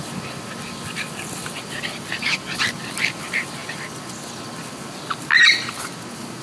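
Brief high-pitched cries from a Boston Terrier puppy and a cat tussling: a few short calls in the middle and one loud, sharp cry about five and a half seconds in.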